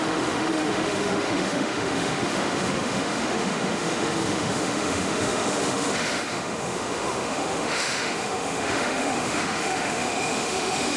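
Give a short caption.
Keihan 6000-series electric train running close through curved trackwork.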